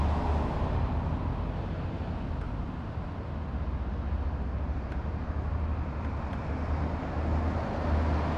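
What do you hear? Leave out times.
Heavy diesel truck traffic.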